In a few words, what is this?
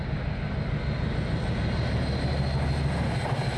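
freight train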